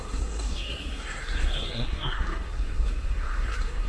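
Small birds singing and chirping over a steady low rumble of outdoor background noise.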